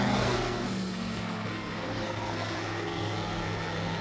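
Propeller-driven drone's engine running with a steady buzz, its pitch sinking a little over the first two seconds and then holding.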